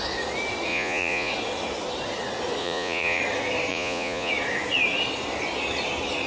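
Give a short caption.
Tropical forest ambience: many birds chirping and calling over a steady background hiss.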